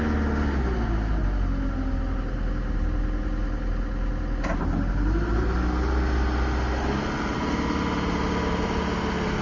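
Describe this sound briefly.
John Deere 333G compact track loader's 96.6 hp Tier 4 diesel engine running, its note shifting up and down several times as the loader raises and works its lift arms and bucket. A few sharp clunks come through, about four across the stretch.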